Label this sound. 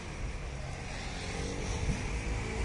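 vehicle engine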